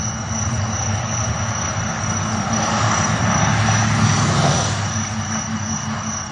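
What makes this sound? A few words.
vehicle engine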